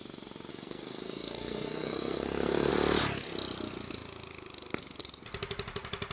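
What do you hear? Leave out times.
Fuel-injected Predator 420cc single-cylinder engine on a drift trike accelerating at full throttle, running naturally aspirated with the turbo's charge pipe off.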